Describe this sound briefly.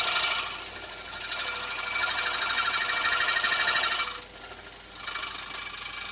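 Scroll saw blade cutting 2 mm brass sheet: a loud, steady, high-pitched rasping with ringing metallic tones.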